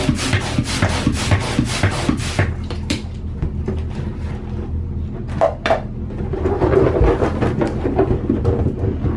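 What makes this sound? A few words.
balloon pump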